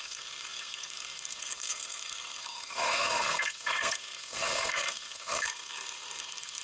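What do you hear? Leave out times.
Intermittent clinks and knocks of metal parts being handled while a lathe chuck is changed and its jaws reversed, coming in three short clusters over a faint hiss.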